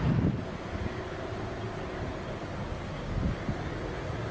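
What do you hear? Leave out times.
Street ambience with a vehicle engine idling and wind on the microphone.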